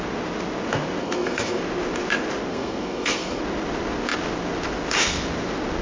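Plastic clicks and knocks from a toy crossbow gun being handled, about eight sharp clicks scattered over a steady background hiss, the loudest about four and a half seconds in.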